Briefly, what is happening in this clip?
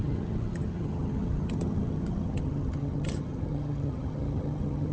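Seat Leon TDI turbo-diesel engine and exhaust droning steadily at cruise, heard inside a moving car with road noise.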